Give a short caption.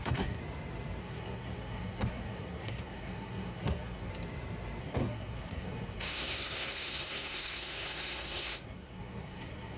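Metal tools clinking and knocking against a car's front brake assembly.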